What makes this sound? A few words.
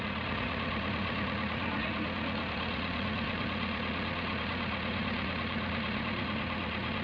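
backhoe engine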